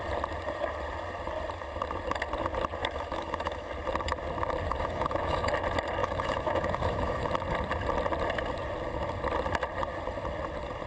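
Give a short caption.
A mountain bike rolling fast downhill over grass and gravel: wind rushing over the action camera's microphone with deep buffeting, tyre rumble, and a constant fine rattle of the bike over bumps.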